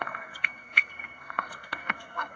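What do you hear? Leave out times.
Tennis rally on a hard court: a string of sharp hits from rackets striking the ball and the ball bouncing.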